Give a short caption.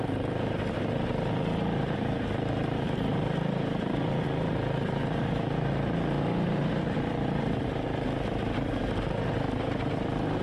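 Twin 212cc Tillotson single-cylinder engines of a homemade go-kart running steadily under throttle while it drives a dirt trail.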